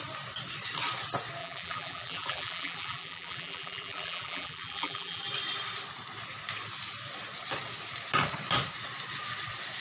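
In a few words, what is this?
frying vegetables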